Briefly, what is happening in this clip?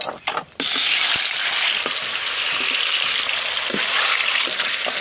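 Pieces of snakehead fish sizzling as they fry in hot mustard oil in a wok, with scattered clicks of a spatula turning them.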